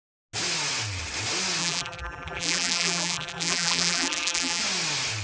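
Kawasaki Z900 inline-four engine revved through its stock exhaust, cutting in suddenly about half a second in. It is blipped repeatedly, the pitch climbing and falling with each blip before settling back down near the end.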